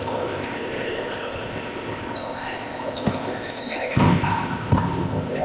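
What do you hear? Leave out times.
Volleyball being played: scattered sharp slaps as the ball is hit off hands and forearms and strikes the floor, with players calling out to each other, echoing in a large hall.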